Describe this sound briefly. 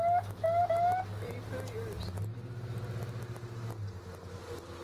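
Cars spinning donuts on asphalt.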